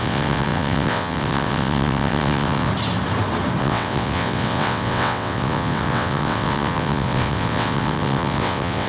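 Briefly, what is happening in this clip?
Freight train of container flat wagons and tank-container wagons rolling past close by, a steady loud rolling noise from the wheels on the rails with faint repeated clicks.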